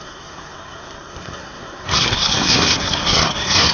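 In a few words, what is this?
footsteps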